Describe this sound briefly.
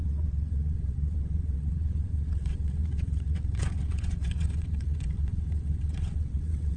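A steady low hum that the driver puts down to his power inverter running to feed the electric skillet, with a few sharp clicks and plastic-bag rustles as raw stew meat is dropped into the pan.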